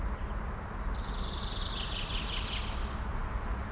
heiligenhaus, hauptstrasse, church bells
verkehr von der hauptstrasse und kirchglocken der evangelischen alten kirche am abend
soundmap nrw: social ambiences/ listen to the people - in & outdoor nearfield recordings, listen to the people